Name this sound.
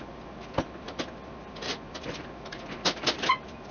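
power tool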